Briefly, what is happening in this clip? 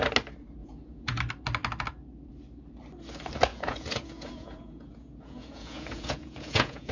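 Typing on a computer keyboard.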